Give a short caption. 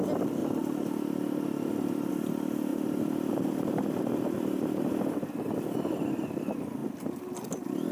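Hero Glamour 125 motorcycle's single-cylinder engine running steadily under way, heard from on the bike.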